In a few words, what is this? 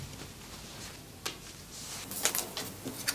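fabric handling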